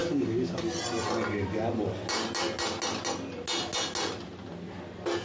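Metal spoon clanking and scraping against a steel kadhai while stirring sabudana khichdi. The taps come in quick runs: several in a row a little past halfway, another short run soon after, and two more near the end.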